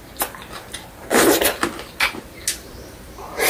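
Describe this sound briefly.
A person eating a juicy salad of sliced tomato and greens with chopsticks.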